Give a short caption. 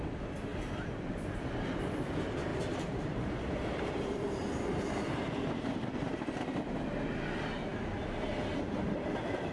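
Double-stack container freight train rolling past, its wheels rumbling and clattering over the rail joints.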